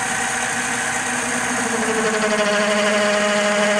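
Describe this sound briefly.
CNC-converted Logan 12-inch lathe running under power, turning a metal pulley blank: a steady machine hum and whine with the sound of the cut.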